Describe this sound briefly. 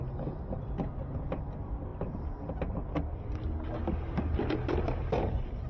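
Scattered clicks and knocks of a screwdriver and hands working the washer's plastic top and control console as it is unfastened and lifted open, over a steady low rumble.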